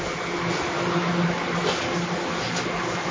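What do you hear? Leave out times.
Cabbage sizzling in a hot wok over a gas burner, with a steady low hum underneath. Metal tongs click against the wok several times as the food is tossed.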